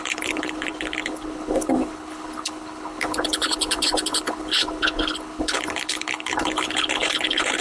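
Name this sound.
pencil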